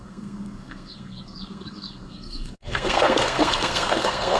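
Small birds chirping, a quick run of short falling chirps. About three seconds in, the sound cuts out for an instant and louder, crackling water splashing takes over.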